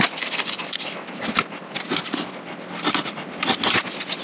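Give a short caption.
Irregular clicks, taps and light scrapes of small wooden blocks and hand tools being picked up and set down on a wooden workbench.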